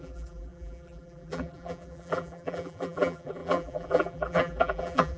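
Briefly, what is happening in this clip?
A screwdriver undoing the rusty screws on a plastic mower belt cover: irregular metallic clicks and ticks, coming in quick runs in two spells, with a faint steady hum underneath.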